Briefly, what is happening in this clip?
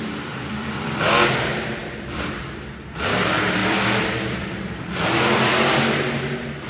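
Monster truck engine revving hard in repeated surges, rising and falling between bursts of throttle.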